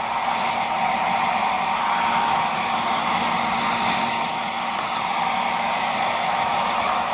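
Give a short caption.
Handheld hair dryer running steadily, blowing air to dry a wet dog's fur after a bath: a rush of air with a thin high whine.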